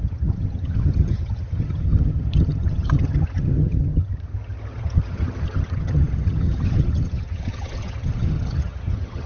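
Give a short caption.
Wind buffeting the microphone, a loud gusting rumble that rises and falls without stopping.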